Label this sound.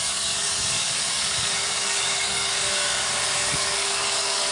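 power tool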